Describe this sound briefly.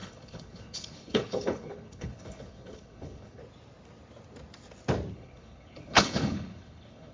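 Irregular knocks, scrapes and cracking of a long-handled pry bar tearing old board siding off a house wall.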